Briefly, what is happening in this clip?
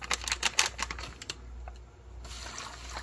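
Foil-lined drink-mix pouch crinkling and crackling as it is handled.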